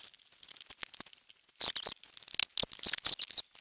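Bar clamps being ratcheted tight on a glued wooden hive box, with wood knocking and rubbing as the box-jointed sides are pressed together. A dense run of rapid clicks and squeaks comes about two seconds in.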